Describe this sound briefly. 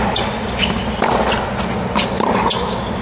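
Tennis ball being struck back and forth with rackets in rallies on a hard court.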